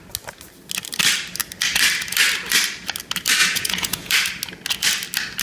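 A plastic push puzzle ball being twisted and pressed during a solve, giving an uneven run of sharp plastic clicks and clacks, about two to three a second.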